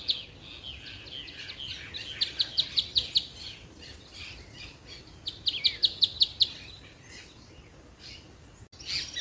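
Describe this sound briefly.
Birdsong.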